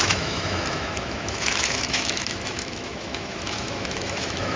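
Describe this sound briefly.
Clear plastic bags of dried noodle bundles crinkling and rustling as they are handled and lifted on and off a weighing scale, in irregular crackles and rustles.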